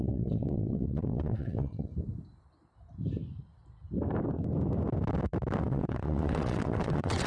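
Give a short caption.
Strong wind buffeting the microphone in gusts.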